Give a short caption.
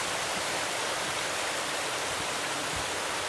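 River water rushing over a low weir and churning through shallow rapids: a steady, even rush of falling and tumbling water.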